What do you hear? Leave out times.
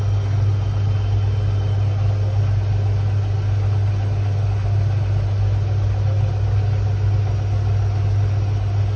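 Washing machine running its Quick 30 (30 °C, 800 rpm) programme: a steady, unchanging deep motor hum with no breaks.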